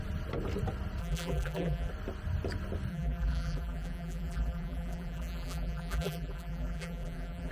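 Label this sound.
plastic packet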